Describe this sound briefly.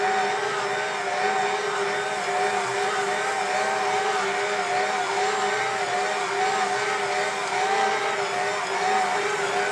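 Karaca Mastermaid Chef Pro 1750 W stand mixer's motor running steadily with a whine while its dough hook kneads mantı dough.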